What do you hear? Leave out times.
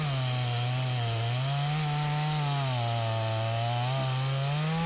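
Gasoline chainsaw running at high revs while cutting through a thick tree trunk.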